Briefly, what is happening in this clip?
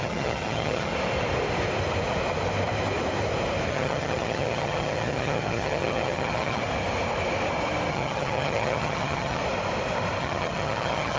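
Freight train's container flat wagons rolling past close by: a steady, unbroken rumble and clatter of steel wheels on the rails.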